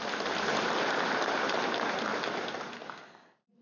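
Audience applauding, swelling and then fading out about three and a half seconds in.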